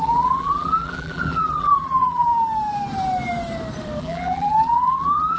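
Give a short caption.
Ambulance siren on a slow wail: each sweep rises quickly.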